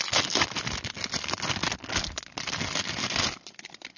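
Plastic snack wrapper crinkling as it is pulled open and a croissant bun taken out. The rustling stops about three and a half seconds in, leaving a few soft clicks.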